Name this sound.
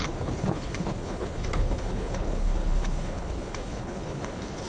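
car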